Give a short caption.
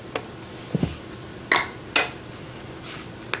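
Plastic makeup compact and cases being handled, giving scattered sharp clicks and knocks.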